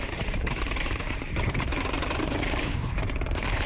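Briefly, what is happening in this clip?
Mountain bike clattering down concrete stairs: a rapid run of knocks and rattles as the tyres, frame and chain hit step after step, with wind rumbling on the action-camera microphone.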